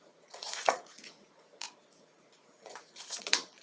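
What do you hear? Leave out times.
A tarot deck being shuffled by hand.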